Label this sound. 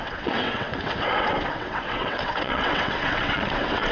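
dog sled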